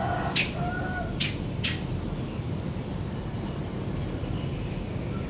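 Outdoor ambience: a steady low rumble, with three short, sharp, high chirps in the first two seconds.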